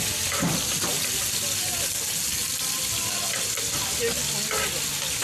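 Squid and baby octopus sizzling in butter on a large flat pan, a steady hiss. Metal tongs clack against the pan and the seafood a few times, loudest about two-thirds of a second in.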